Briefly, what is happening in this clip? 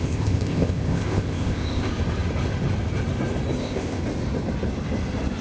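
Freight cars of a CSX manifest train rolling past close by: a steady low rumble with the clickety-clack of steel wheels over the rail joints.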